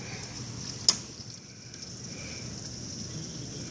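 Heavy rain falling steadily on a lawn, driveway and parked cars, an even hiss, with one sharp click about a second in.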